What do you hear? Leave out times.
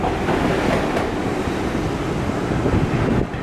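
R62A subway trains on the elevated 1 line running through the station, their wheels clicking rapidly over the rail joints.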